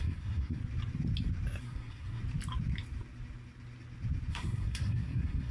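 Close-miked chewing and biting of grilled chicken (chicken inasal), with several short, sharp clicks over a steady low rumble.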